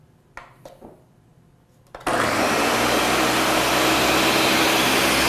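Countertop blender switching on suddenly about two seconds in and then running steadily, blending a liquid eggnog mixture of almond milk, eggs, spices and honey. A couple of light knocks come before it starts.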